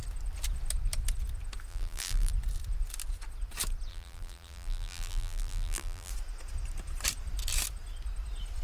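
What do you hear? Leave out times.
Bamboo poles and split bamboo strips being worked by hand: scattered sharp clicks and knocks of bamboo on bamboo.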